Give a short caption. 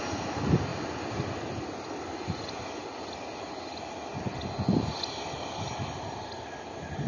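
Twin-engine jet airliner on low final approach.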